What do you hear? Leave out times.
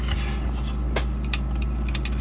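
Small plastic clicks, taps and light rubbing as a plastic action figure and its plastic toy motorcycle are handled, with the figure's hands being worked onto the handlebars. A steady low hum runs underneath.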